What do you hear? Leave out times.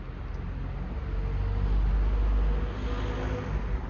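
A vehicle passing on a road.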